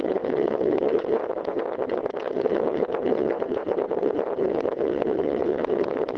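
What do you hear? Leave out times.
Steady muffled rush of riding noise from a bicycle-mounted camera rolling along a paved road: wind over the camera and tyre hum on the asphalt, with no clear change in pitch or level.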